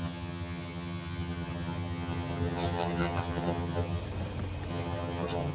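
Firewood logs sliding off a tipped dump-trailer bed and clattering onto a woodpile, the knocking starting about three seconds in. Under it, a tractor engine runs steadily.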